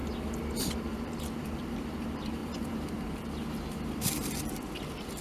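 Steady low hum inside a car's cabin, from the car's engine or climate fan running. A short rustle of food wrapper paper comes about four seconds in.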